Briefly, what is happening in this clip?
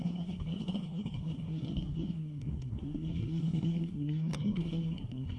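Off-road buggy engine revving hard.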